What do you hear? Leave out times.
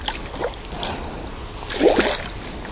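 A hooked northern pike splashing and thrashing at the water's surface beside the boat.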